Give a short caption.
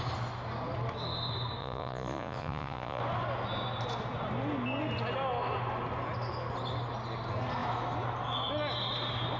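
Indoor volleyball play in a large dome hall: indistinct voices of players, a volleyball being hit and bounced, and brief sneaker squeaks on the court. A steady low hum runs underneath.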